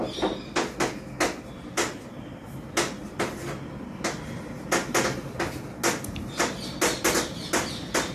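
Chalk writing on a blackboard: a quick, irregular run of chalk taps and short scratchy strokes as letters are formed.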